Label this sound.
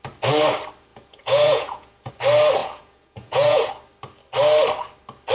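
immersion blender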